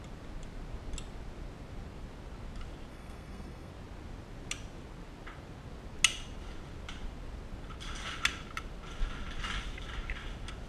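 Scattered mechanical clicks and clacks from a Dillon SL 900 shotgun-shell reloading press being worked by hand. There is one sharp clack about six seconds in and a busier run of clatter a couple of seconds later.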